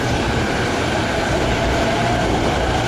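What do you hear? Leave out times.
JR East E233-7000 series electric commuter train pulling away from the platform and accelerating past. The traction motors whine, rising in pitch, over a steady running rumble that keeps getting louder as the cars pick up speed.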